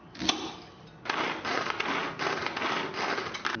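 A knife knocks once on a wooden chopping board about half a second in. From just over a second in, a hand-pull vegetable chopper runs with a continuous rattling whirr for about two and a half seconds as its blades chop onion and green chilli in a plastic bowl.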